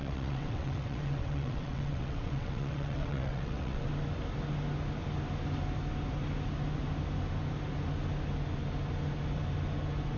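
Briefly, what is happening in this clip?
Twin outboard engines running steadily as the boat cruises, heard from the enclosed helm as a low, even drone with hull, water and wind hiss.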